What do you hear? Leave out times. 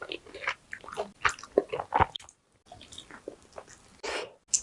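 Close-miked biting and chewing of sauce-coated fried chicken.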